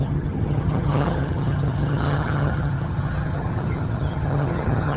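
Wind buffeting the phone's microphone: a steady low rumble with a hiss above it.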